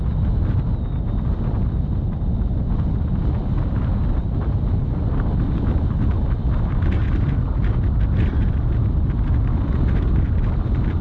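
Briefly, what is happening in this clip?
Steady low rumble of wind buffeting the microphone on a moving vehicle, mixed with road noise.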